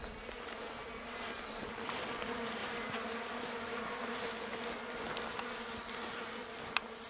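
Insects buzzing steadily in the open paddock, a high continuous drone over a lower hum, with a couple of faint clicks near the end.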